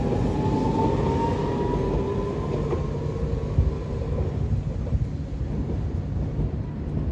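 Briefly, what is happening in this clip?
Hiroden 3950-series "Green Liner" streetcar pulling away, its motors whining steadily upward in pitch over the rumble of its wheels on the rails.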